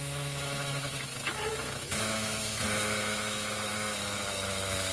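Steam whistle of broad-gauge J class steam locomotive J515 sounding one long departure blast. It changes tone and gets louder about two seconds in, then cuts off sharply near the end.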